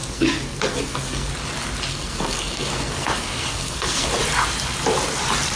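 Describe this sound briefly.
Chicken and bell peppers sizzling in a frying pan over a high flame, with cornflour slurry just poured in. A wooden spatula stirs the food with irregular scrapes and taps against the pan.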